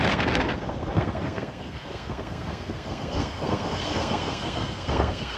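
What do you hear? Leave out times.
Jet engines of a twin-engine Airbus A300 freighter passing low overhead on final approach.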